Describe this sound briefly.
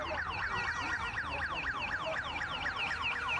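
Vehicle siren sounding a fast yelp, its pitch sweeping up and down rapidly and without a break, over low traffic noise.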